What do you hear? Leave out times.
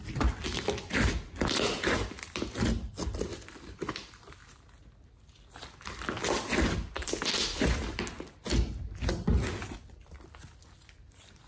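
Hands stretching, pulling apart and pressing a sticky glossy slime with clay mixed in, making wet, sticky crackling and clicking.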